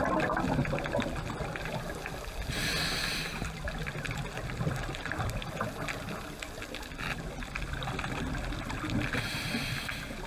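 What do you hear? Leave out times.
Scuba regulator breathing underwater.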